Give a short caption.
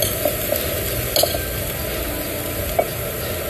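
Meat sizzling on a tabletop yakiniku grill over a steady low hum, with a few sharp clicks of utensils on the grill grate and dishes.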